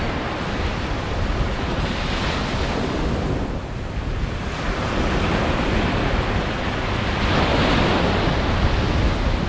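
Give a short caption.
Ocean surf breaking and washing up onto a sandy beach, swelling and fading with each wave.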